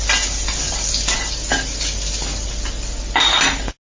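Metal spatula scraping and clinking against a stainless steel kadai as fried puti fish are lifted out of hot mustard oil, over a low sizzle. A louder clatter of metal on metal comes near the end, then the sound cuts off briefly.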